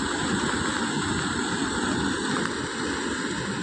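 Muddy floodwater rushing, a steady noise of flowing water.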